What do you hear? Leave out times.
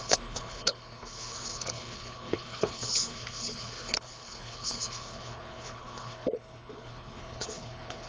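Camera handling noise: scattered sharp clicks and taps over a faint steady hum.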